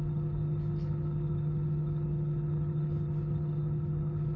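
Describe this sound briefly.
Steady hum with a constant low drone inside the cabin of an Airbus A319 parked at the gate, the sound of the aircraft's air-conditioning and onboard systems running.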